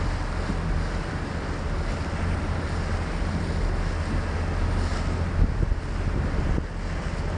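Strong wind buffeting the microphone over choppy harbour water, with the steady low drone of the lobster boat's engine underneath.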